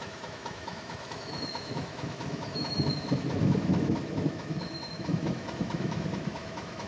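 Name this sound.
vehicle engine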